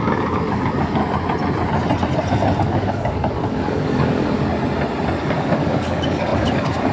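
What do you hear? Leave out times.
Heavy diesel earthmoving machinery running steadily.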